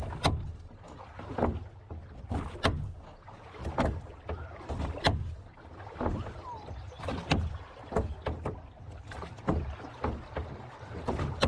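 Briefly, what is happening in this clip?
Rowboat oars working in metal ring oarlocks, stroke after stroke.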